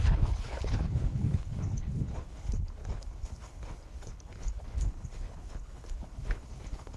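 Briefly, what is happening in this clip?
Horse hooves splashing and sloshing through shallow water on a flooded trail, with a dense run of hoofbeats.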